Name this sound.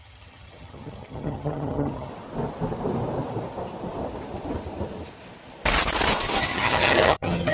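thunder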